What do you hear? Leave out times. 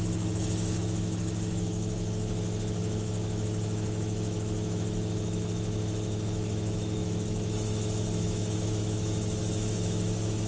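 Gyrocopter engine and propeller droning steadily in cruising flight, heard from inside the cockpit, with an even hiss above the drone and no change in pitch.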